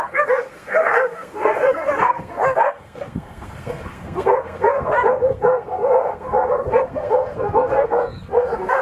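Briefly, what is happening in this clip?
A pack of stray dogs barking and yelping at once, many overlapping barks almost without pause.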